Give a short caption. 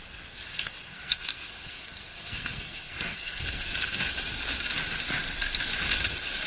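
Dog sled gliding over packed snow: a steady hiss and scrape of the runners, with occasional low bumps and knocks as the sled rides over the uneven trail.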